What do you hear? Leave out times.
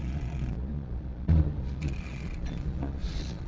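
Bicycle wheel spun by hand, its disc rotor turning through a Shimano MT200 hydraulic caliper with newly fitted pads, as a check that the brake does not drag.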